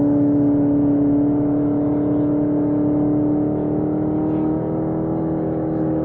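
Supercharged gasoline engine of a land-speed roadster running hard at high revs, heard as one steady engine note that climbs slowly in pitch while growing slightly fainter.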